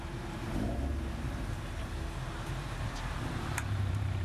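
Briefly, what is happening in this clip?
Car engines running at idle.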